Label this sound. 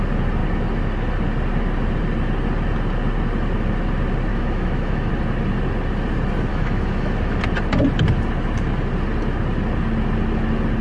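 car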